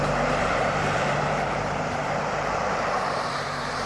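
Harrier jump jet hovering, its Rolls-Royce Pegasus engine at full power, giving off a steady jet noise with a low drone underneath.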